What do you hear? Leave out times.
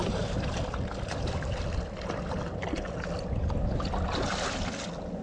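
Wind noise on the microphone.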